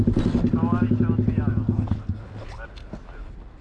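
KTM quad's engine idling with a steady, rapid, even pulse, dying away about one and a half seconds in.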